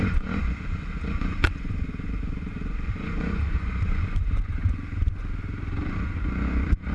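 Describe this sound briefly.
An engine running and revving up and down again and again.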